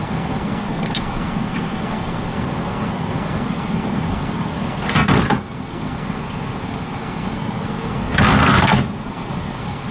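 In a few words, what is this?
car engine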